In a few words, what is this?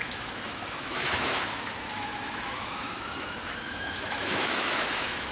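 river water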